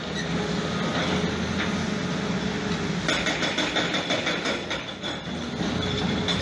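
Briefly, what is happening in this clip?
Quarry chain saw machine running as its long blade cuts into a marble block: a steady, loud mechanical drone with a constant hum, dipping briefly a few times.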